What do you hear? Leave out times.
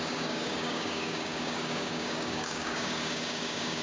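CNC router spindle running steadily and cutting into a wooden panel, a constant machine hum with a whine.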